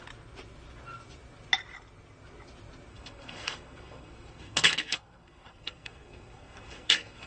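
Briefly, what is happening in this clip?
Scattered light clinks and taps of a serving utensil against a bowl as stew is spooned and arranged.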